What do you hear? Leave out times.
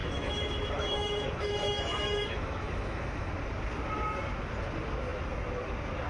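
Steady street traffic noise.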